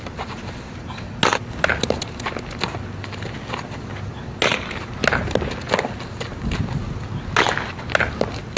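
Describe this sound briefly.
Softball fielding drill: sharp pops and cracks at irregular intervals as softballs are hit and smack into a leather fielding glove, with feet scuffing on infield dirt, over steady outdoor background noise.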